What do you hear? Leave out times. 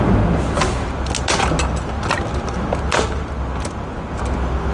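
Hand saw cutting a dry branch in quick back-and-forth strokes, in two short runs. Between and after them come single sharp cracks and knocks of dry sticks being handled and piled to build a wood fire.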